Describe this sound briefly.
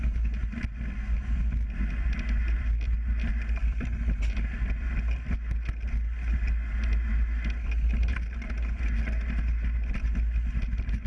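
Mountain bike riding fast down a leaf-covered dirt trail: heavy wind rumble on the camera's microphone, with the tyres rolling through dry leaves and the bike rattling with many small knocks over bumps.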